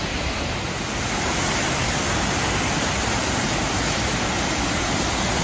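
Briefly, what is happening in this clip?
Rushing whitewater of the Merced River's rapids and of Vernal Fall crashing into its spray, a loud, steady rush of water.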